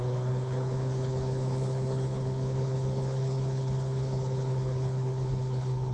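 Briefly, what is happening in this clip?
Outboard motor pushing an inflatable boat, running steadily at cruising throttle of about two-thirds: a constant drone that holds one pitch throughout.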